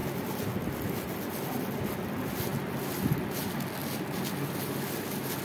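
Plastic bag and disposable plastic gloves crinkling faintly as they are squeezed by hand, over a steady low background rumble.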